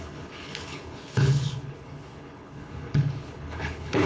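Three knocks and thumps as a crusty freshly baked baguette is lifted from a metal baguette tray and set on a wooden cutting board, with a knife taken up beside it; the last knock, near the end, is the loudest.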